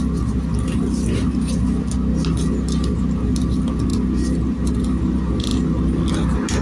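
Light, scattered clicks and small taps from hands handling a small plastic glitter shaker container, over a steady low hum.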